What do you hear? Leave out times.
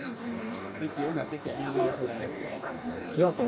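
Several people talking at once: loose, overlapping chatter of a crowd of bystanders.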